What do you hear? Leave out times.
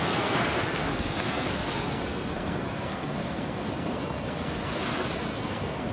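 Steady rush of wind on the microphone mixed with shallow lagoon water lapping, with a few brief louder swishes.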